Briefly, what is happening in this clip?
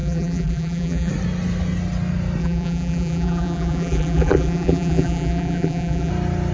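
New Holland 555E backhoe loader's diesel engine idling steadily with a low, even hum. Sharp clicks and knocks come and go over it.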